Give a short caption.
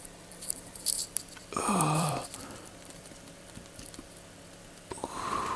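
Snap-ring pliers working a retaining snap ring onto the head of a Craftsman stainless 3/8-inch drive ratchet: a few faint, sharp metal clicks.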